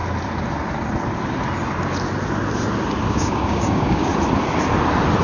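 Wind buffeting a handheld phone's microphone while walking, with rustling from handling and clothing. It grows louder about halfway through.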